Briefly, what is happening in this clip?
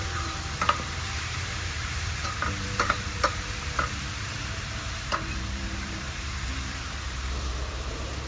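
Butter and curry sizzling in a pot while a spoon stirs them, with scattered sharp clicks of the spoon against the pot.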